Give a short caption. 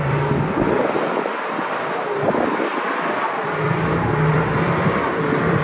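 A four-wheel-drive vehicle's engine revving in repeated surges, its pitch stepping up and dropping back again and again, as it works up a steep off-road hill climb.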